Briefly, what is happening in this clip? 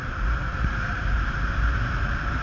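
Wind rushing over the camera's microphone in paraglider flight.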